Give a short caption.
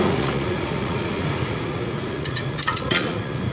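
Scattered light metallic clinks and taps as a spin-on oil filter is hand-tightened under a car, over a steady low hum.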